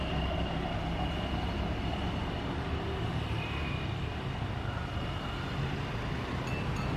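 Twin rear-engined regional jet on final approach, heard as a steady low rumble with a faint high engine whine over it.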